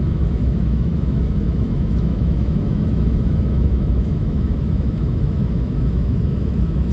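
Airliner cabin noise heard from a window seat on approach: the jet engines and the airflow over the fuselage make a steady, deep rumble. A brief hiss comes about six and a half seconds in.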